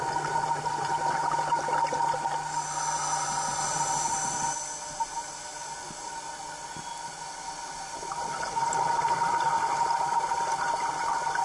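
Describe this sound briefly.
Scuba diver's breathing heard underwater.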